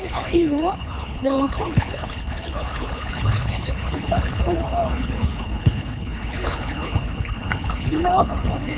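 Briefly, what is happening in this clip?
Pool water sloshing and splashing as children wade and swim, under a child's voice calling "Marco" again and again.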